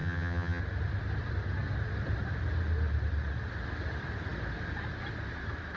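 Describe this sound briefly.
A tour boat underway on a lake: a steady low engine rumble with a rushing noise of water and passing air over it.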